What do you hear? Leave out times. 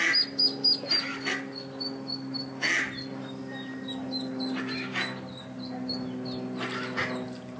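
Ducklings peeping in short runs of high calls, over a steady low hum, with a few louder short sharp sounds in between.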